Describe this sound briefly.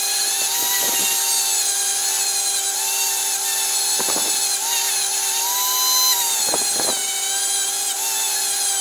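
Hand-held electric die grinder running steadily at high speed with a constant whine, its spinning wheel scrubbing a corroded metal planer part clean. The pitch wavers as the wheel bears on the work, with a few brief knocks.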